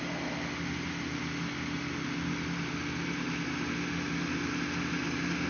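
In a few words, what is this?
lawn mower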